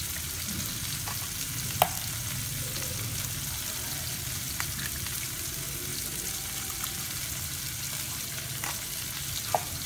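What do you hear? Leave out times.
Oil sizzling steadily in a frying pan, with a few sharp clicks.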